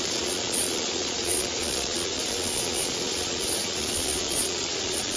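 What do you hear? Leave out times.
Doosan DNM750L CNC vertical machining center running in its enclosure: a steady hiss with a low hum.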